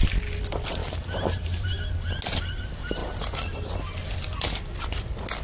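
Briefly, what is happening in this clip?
Scattered sharp clicks and crunches outdoors on snow.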